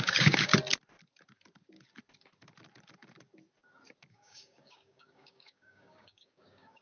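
Handling noise right at a laptop's microphone: a loud rustling burst lasting about a second, then a long run of faint, light clicks and taps like keys or a mouse being handled.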